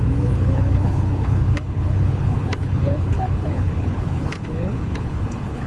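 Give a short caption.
Inside a moving MCI D4000 coach bus: steady low engine drone and road noise.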